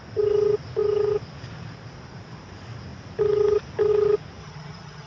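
Ringback tone of an outgoing mobile phone call played over the phone's loudspeaker: two double rings, each a pair of short low beeps, about three seconds apart. The call is ringing and not yet answered.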